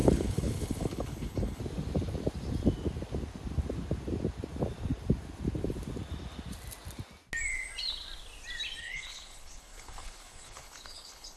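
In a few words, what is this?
wind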